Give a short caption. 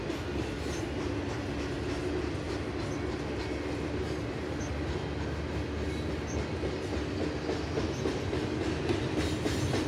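Double-stack intermodal well cars rolling past: a steady rumble of steel wheels on rail.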